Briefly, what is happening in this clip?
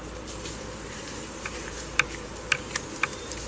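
Steady insect buzzing, like flies or bees.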